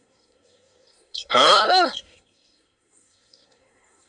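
A single short voiced call about one and a half seconds in, its pitch swooping down and then up, with little else around it.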